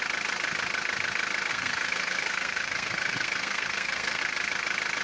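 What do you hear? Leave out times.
Mitsubishi Triton's 2.8-litre four-cylinder turbo-diesel engine idling steadily.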